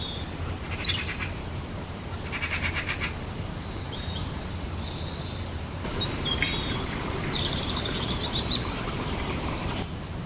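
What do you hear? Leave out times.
Wild birds chirping and calling in woodland: scattered short chirps and quick sweeping notes.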